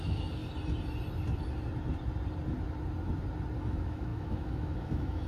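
Passenger train running along the line: a steady low rumble.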